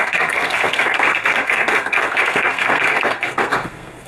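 Applause from a small seated audience, many hands clapping at once, dying away just before the end.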